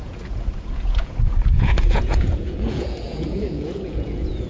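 Wind buffeting an open microphone as a low rumble, with a few sharp knocks about a second and a half to two and a half seconds in; after that it settles to a quieter, fainter rumble.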